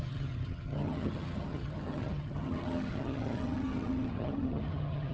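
Segway Fugleman UTV's twin-cylinder engine running under throttle, its pitch rising and falling as it accelerates and eases off, heard from the driver's seat.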